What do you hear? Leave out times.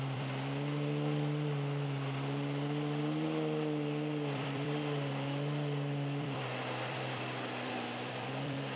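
Mercedes-Benz Unimog engine pulling through deep mud and water.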